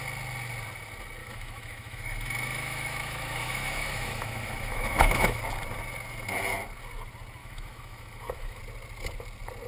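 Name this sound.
ATV engine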